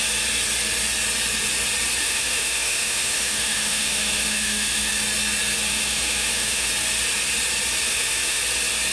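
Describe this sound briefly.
Thermwood CNC router running: steady spindle whine and hiss.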